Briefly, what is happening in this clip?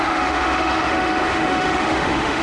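Electric locomotive-hauled passenger train running past, its wheel-on-rail noise and a steady electric whine growing gradually louder as it approaches.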